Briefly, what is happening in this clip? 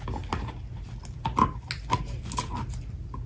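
German shorthaired pointer chewing an air-dried, hair-on whole pig foot: crisp crunches and gnawing clicks in bouts, with short pauses between them.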